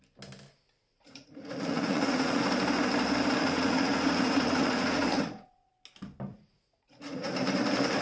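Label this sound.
sewing machine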